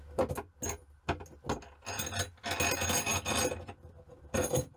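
Small metal hardware (steel nuts and fender washers on a threaded steel rod) clicking and clinking, with a stretch of scraping and rubbing in the middle as the parts are handled and worked on the rod.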